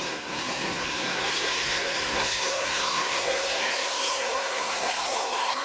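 A pack of nitro-powered RC off-road cars racing off the start, their many small engines whining together at constantly rising and falling pitches.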